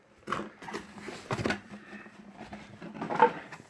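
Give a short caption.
Cardboard box and packaging being handled.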